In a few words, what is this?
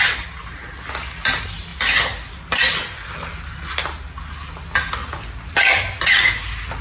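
stir-frying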